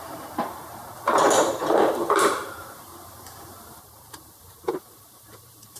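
Hands and a screwdriver working a hose clamp on a Honda Recon ATV's carburetor intake. A burst of scraping and rustling comes about a second in, followed by a few light metallic ticks.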